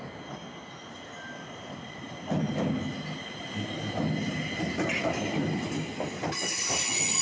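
Stockholm metro C20 train arriving at a platform: wheel and running noise growing louder as it comes in and passes close by, with high-pitched wheel squeal setting in about six and a half seconds in.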